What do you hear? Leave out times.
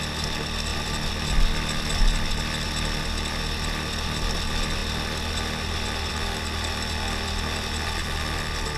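Two-wheel-drive all-terrain motorcycle's engine running at a steady pace while riding, with wind rumbling on the microphone.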